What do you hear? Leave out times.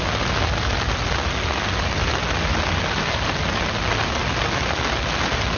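Heavy downpour falling steadily: a dense, even hiss of rain with a low rumble beneath it.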